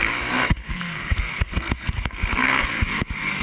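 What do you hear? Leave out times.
Motocross dirt bike engine on the move, revving up and dropping again and again as the rider shifts and brakes through the track's turns. Heavy wind buffeting on the microphone and frequent short knocks from the bumpy track run through it.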